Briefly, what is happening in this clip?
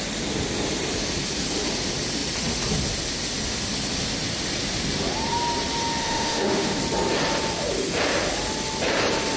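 Steady hiss of running machinery.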